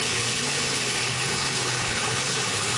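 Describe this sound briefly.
Case International super stock pulling tractor's engine running loud and steady at full throttle, under load as it launches down the track.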